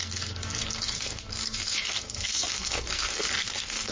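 Foil wrapper of a Pokémon TCG booster pack crinkling as it is torn open and pulled back from the cards, with a dense run of crackles.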